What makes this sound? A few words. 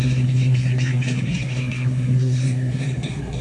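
drawing on paper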